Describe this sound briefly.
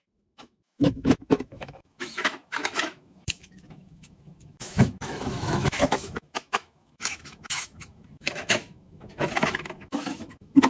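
Close-up packaging handling sounds.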